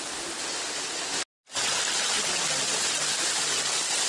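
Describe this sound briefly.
Small waterfall: water pouring and splashing down rock ledges in a steady rush.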